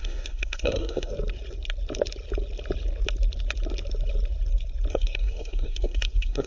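Water bubbling and gurgling, with many small scattered pops over a steady low hum.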